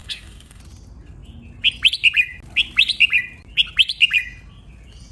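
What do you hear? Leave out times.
Red-whiskered bulbul singing.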